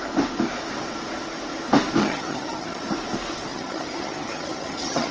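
Inside a Class 150 Sprinter diesel multiple unit on the move: a steady running rumble and hum, with four pairs of clacks as the wheels pass over rail joints.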